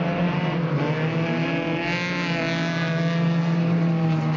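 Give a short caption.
Midget race car engines running on a dirt oval. There is a steady low engine drone.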